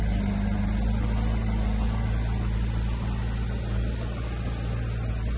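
Heavy diesel engine of earthmoving machinery running steadily under load with a deep, even hum.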